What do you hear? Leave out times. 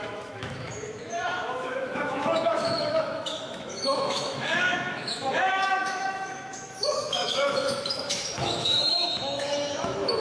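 A basketball bouncing on a hardwood gym floor during a game, with players' and onlookers' voices carrying through the gym and a couple of brief high-pitched squeaks or calls.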